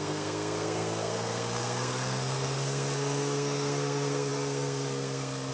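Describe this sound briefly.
Honda CBX1000's inline-six engine through a loud aftermarket Marving exhaust, heard from on board.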